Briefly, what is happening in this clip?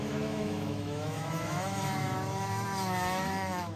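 Figure-8 race car engines running hard, their pitch rising and falling as the cars accelerate and lift off.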